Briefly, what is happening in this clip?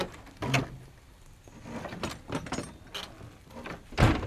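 Clunks and rattles of a wooden door being handled, in uneven clusters.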